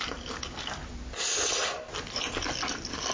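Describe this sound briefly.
Close-miked wet chewing of a mouthful of spicy Buldak fire-noodles, with many small irregular mouth clicks.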